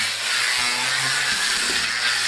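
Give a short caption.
A 5-inch Makita angle grinder fitted with a sanding disc runs continuously, its disc grinding old paint off painted timber weatherboards. The sound is a steady motor whine under a rough, rasping abrasive noise, wavering a little as the disc's pressure on the boards changes.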